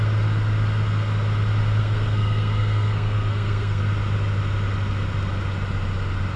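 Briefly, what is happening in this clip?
Cessna U-206G Stationair's six-cylinder piston engine and propeller droning steadily, heard inside the cabin, on approach to landing.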